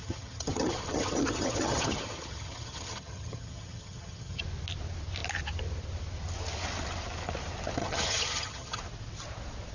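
Knife cutting through palmetto frond stems: a quick run of sharp cracks early on, then scraping and rustling of the stiff fronds, with another sharp crack and a swell of rustling near the end.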